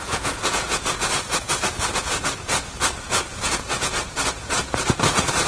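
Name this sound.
strobe firework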